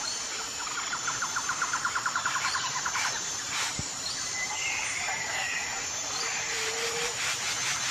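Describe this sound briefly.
Birds singing and chirping over a steady high chirring of insects.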